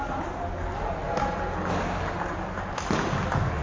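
Table tennis ball clicking off paddles and the table during a rally, several sharp clicks with the loudest about three seconds in, ringing in a large hall over a murmur of voices.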